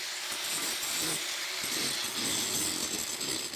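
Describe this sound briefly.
Handheld angle grinder grinding down a weld bead on thin square steel tubing, a loud continuous grinding hiss.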